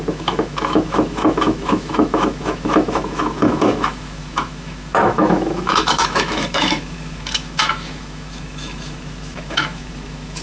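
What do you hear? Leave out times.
Hand screwdriver turning out the small screws of a plastic module lid: spells of scraping, rubbing and clicking of the blade in the screw heads. Hard taps and clicks come in between as the screws and the plastic lid are handled and set down.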